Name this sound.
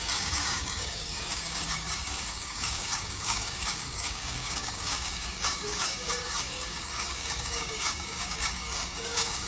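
lint remover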